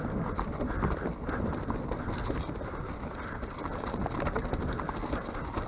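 Enduro mountain bike riding down a rough dirt trail: tyres rolling over dirt and stones, with the bike rattling and clattering in a steady run of small knocks.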